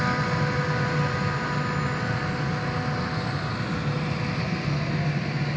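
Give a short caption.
Self-propelled forage harvester chopping maize, its engine and chopper running with a steady whine over a low drone, alongside the tractor pulling the silage trailer.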